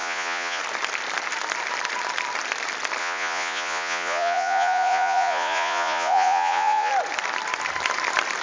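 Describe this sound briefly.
A large theatre audience applauding steadily, with scattered whoops and cheers.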